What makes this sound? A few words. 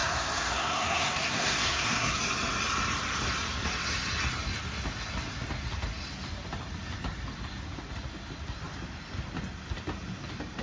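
steam train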